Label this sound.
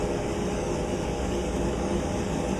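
table saw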